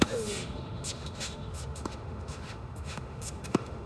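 Tennis balls struck by rackets in a doubles rally on a hard court: two sharp racket hits, one just after the start and one near the end, with a fainter hit or bounce between them. A short shoe squeak follows the first hit, over light shuffling footsteps.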